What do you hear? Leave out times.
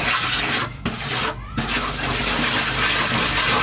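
Flat steel trowel scraping and smoothing wet cement mortar on a floor, in repeated strokes with short pauses between them.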